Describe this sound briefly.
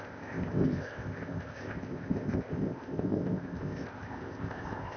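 Bicycle riding noise: wind and tyres rolling on pavement, with rattling and knocks from bumps.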